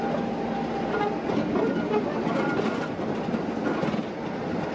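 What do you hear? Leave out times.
Class 33 diesel locomotive 33108's Sulzer engine running steadily as it moves past on the track.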